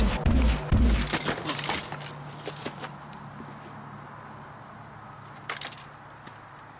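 Three heavy thumps about half a second apart, then a couple of seconds of cracking and clattering that dies away, leaving a faint steady hum.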